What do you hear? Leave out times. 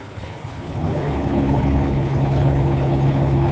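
A motor running with a steady, unchanging hum.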